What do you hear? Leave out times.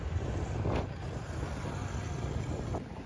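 Loud, steady wind noise buffeting the microphone, with a deep rumble underneath.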